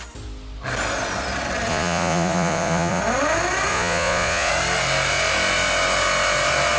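Power drill spinning a Neiko diamond grit hole saw bit into wet ceramic tile: the motor starts about half a second in, slows and drops in pitch, then picks back up to a steady whine.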